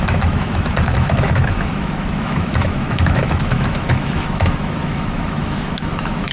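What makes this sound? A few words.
computer keyboard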